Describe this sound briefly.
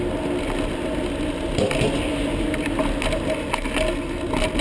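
Steady rumble of wind and road noise picked up by a helmet-mounted GoPro on a moving bicycle, with a few sharp knocks and rattles scattered through it.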